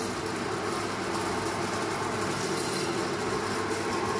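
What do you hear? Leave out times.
Butcher's meat band saw running steadily while it cuts chops from a bone-in lamb forequarter, the blade passing through meat and bone.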